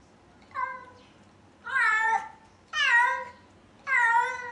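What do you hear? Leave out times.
A cat meowing over and over.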